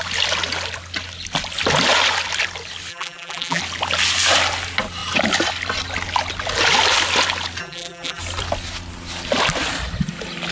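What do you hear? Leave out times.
A large pirarara (redtail catfish) thrashing at the surface and being scooped into a landing net: a run of sharp, irregular splashes and sloshing water over a steady low hum.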